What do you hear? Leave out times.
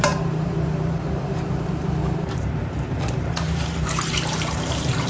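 A few light knife taps on a bamboo cutting board as strawberries are sliced, over a steady low hum.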